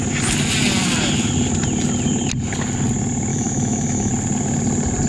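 Steady high insect drone over a low steady hum, with one sharp click about two and a half seconds in.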